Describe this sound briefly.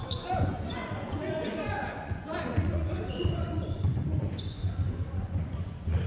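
Basketball being dribbled on an indoor court during play, its bounces mixed with players and coaches shouting, all echoing in a large sports hall.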